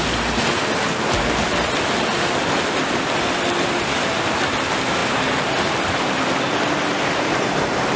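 Fast river water rushing past a drifting raft through small rapids: a loud, steady wash of whitewater.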